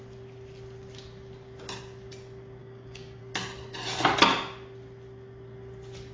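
Roll of electrical tape being handled and set down on a hard surface: a few light taps, then a sharp knock about three and a half seconds in and a short clatter just after.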